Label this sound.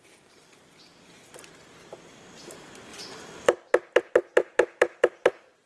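stick pounding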